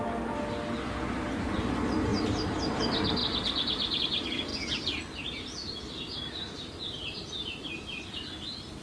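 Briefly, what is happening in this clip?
Small songbirds singing over a steady outdoor background hiss: quick high chirps and fast trills of rapidly repeated notes.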